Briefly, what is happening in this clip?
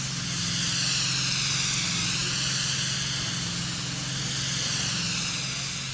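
A spray gun hissing as it sprays white coating over polyurethane foam roofing, the hiss shifting in tone as the gun sweeps back and forth.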